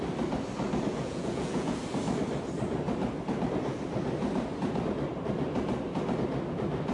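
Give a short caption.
N700A Shinkansen train accelerating away from the platform, its cars running past with a continuous rush of wheel-on-rail rumble and clatter. The sound grows louder as the train gathers speed.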